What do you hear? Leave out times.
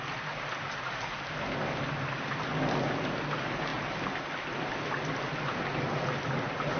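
Thunderstorm.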